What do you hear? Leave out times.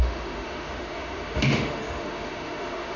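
Punches landing on hanging punching bags, a tall heavy bag and a teardrop water bag.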